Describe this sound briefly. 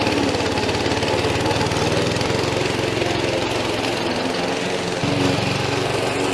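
Stihl RM 4 RTP petrol mulching mower running steadily while cutting long, rough grass about 10 to 12 inches tall.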